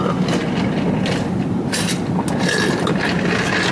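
Drink sipped through a straw from a plastic fast-food cup, with the cup, lid and straw clicking and scraping as they are handled, mostly in the second half.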